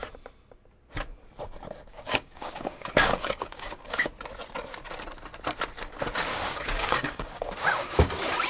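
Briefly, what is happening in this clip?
Hands opening a cardboard product box: rustling, scraping and light knocks of cardboard as the box is turned and its flap pulled open.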